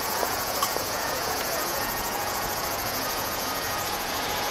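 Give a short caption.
Insects singing: a steady, high-pitched, finely pulsing trill that carries on evenly, with faint background noise underneath.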